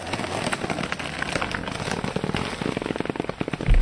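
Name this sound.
tree falling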